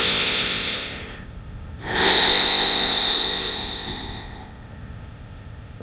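A woman breathing audibly in a slow yoga rhythm: one breath, a short pause, then a longer, louder breath that slowly fades out.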